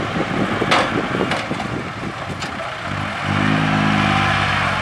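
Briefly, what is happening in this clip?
Diesel dump truck engine running as the tipper bed comes down after dumping.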